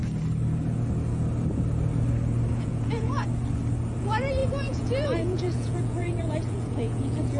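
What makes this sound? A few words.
car engine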